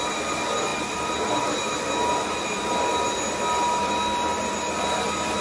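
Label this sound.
vacuum cleaner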